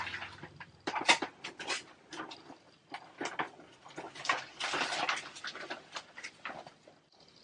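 Plastic sheet crinkling and rustling in irregular crackles as it is pulled back off a tub of crushed grapes.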